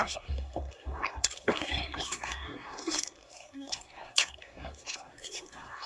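Close-miked chewing and wet mouth sounds: irregular sharp clicks and soft squishes as food is chewed, with fingers picking at food on the plate.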